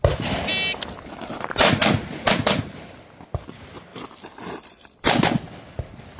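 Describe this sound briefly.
FERFRANS AR-pattern rifle firing short strings of shots, several groups with pauses between.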